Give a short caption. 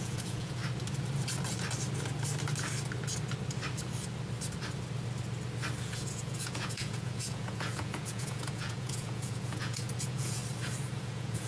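A square of origami paper being folded and creased by hand: faint rustling and scratching as fingers press and slide along the folds, with a few sharp clicks, over a steady low hum.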